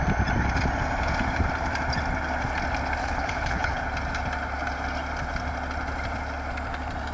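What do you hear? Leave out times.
T-150 crawler tractor's diesel engine running steadily under load while pulling a multi-furrow plough.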